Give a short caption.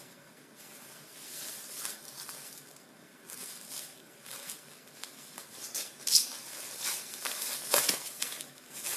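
Clear plastic wrapping being handled and crinkled as an object is unwrapped.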